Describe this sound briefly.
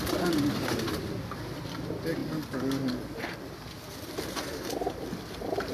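Domestic pigeons cooing repeatedly, short rising-and-falling calls one after another.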